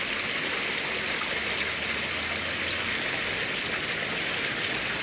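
Steady rush of flowing water, an even, unbroken hiss.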